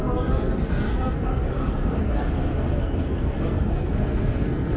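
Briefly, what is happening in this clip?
Wind buffeting the microphone on an open-air rooftop deck, a steady low rumble.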